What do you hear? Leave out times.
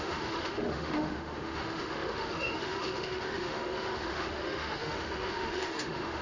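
Machinery running with a steady hum and a scraping, grinding rumble.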